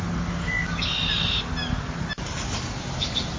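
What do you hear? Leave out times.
Birds calling.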